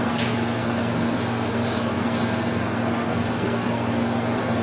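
Electric hair clippers buzzing steadily while cutting hair at the nape of the neck, with a few short high rasps in the first couple of seconds.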